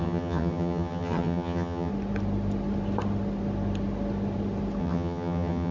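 Soft squish and a few faint clicks of guacamole being squeezed from a plastic squeeze bottle, over a steady low electrical hum.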